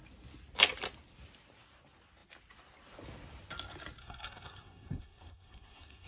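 Light tableware handling: sharp clicks of a plastic spoon on a plastic tray, with a loud cluster of clicks about half a second in. Scattered taps follow as a glass of iced drink is picked up.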